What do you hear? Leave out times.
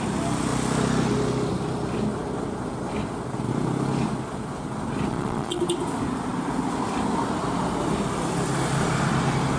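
Road traffic passing close by: motorcycle and car engines and tyres on the road.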